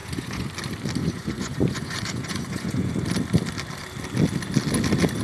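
Bicycle ridden along a paved street: an uneven rumble from the tyres and frame, with scattered rattles and knocks.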